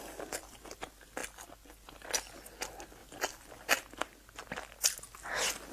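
Close-up chewing and biting of a flaky pastry with cream: irregular crunchy, crackly mouth sounds. A short breathy noise comes a little before the end.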